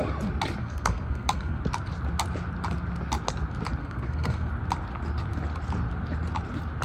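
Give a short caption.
Hooves of a dapple gray mare striking the ground as she is ridden.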